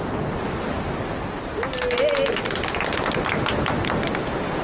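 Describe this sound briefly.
Hand clapping in two bursts.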